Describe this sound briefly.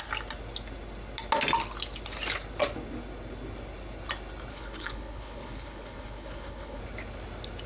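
A knife slicing through a Japanese leek (negi) in short, separate cuts.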